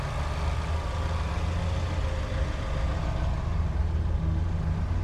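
A 2021 Lada Largus van's 1.6-litre four-cylinder petrol engine idling steadily with the bonnet open, an even hum with no change in speed.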